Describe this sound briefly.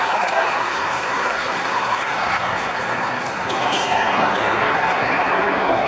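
Live gym sound of a basketball game: a basketball dribbling on a hardwood court over steady crowd chatter and shouting in a large hall, with a short run of high sneaker squeaks late on.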